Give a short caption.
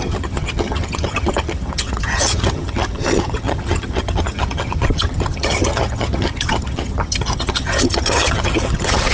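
A person eating close to a clip-on microphone: repeated crunching bites and chewing, with sharp crunches spread throughout. The food is glazed seafood and carved cucumber garnish.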